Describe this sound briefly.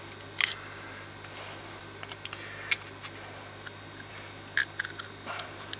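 Small knife scraping and cutting meat and sinew off the bone of a severed catfish head, giving irregular short clicks and wet crunches.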